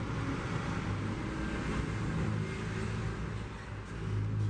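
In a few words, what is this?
traffic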